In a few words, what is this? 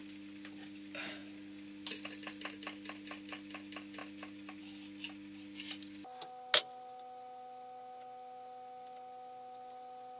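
oil can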